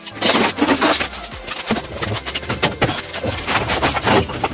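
Galvanized sheet-metal ductwork being handled: irregular knocks and rattles, with a few sharper metallic clanks, the loudest about a second in and again near the end.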